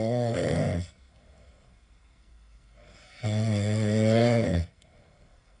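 French bulldog snoring while dozing: two long, low, rasping snores about four seconds apart, with soft breathing between them.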